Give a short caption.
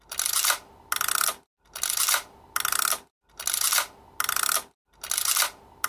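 Old film camera's mechanism cycled over and over by its lever.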